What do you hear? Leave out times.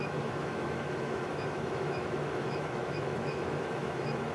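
Steady machine hum with a faint high whine from a Monarch 10EE metal lathe's drive running while the spindle stands still.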